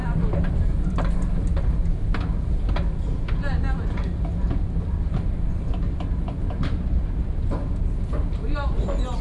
New Taipei City, Taiwan - In the train station platform